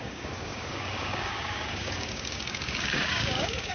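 A steady low mechanical hum at a riverside, with people chatting in the background; the voices come up a little about three seconds in.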